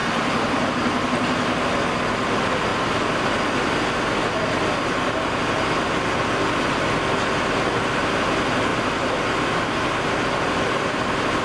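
A fire engine's engine running steadily, a constant drone at an even level.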